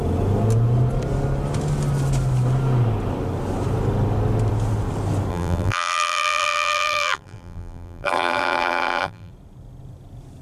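A 2022 Nissan Qashqai's turbocharged 1.3-litre four-cylinder petrol engine, heard from inside the cabin, revving hard under full-throttle acceleration: its note climbs, then drops about two and a half seconds in as the manual gearbox is shifted up. Near the end the driver gives two loud wordless yells over the fainter engine.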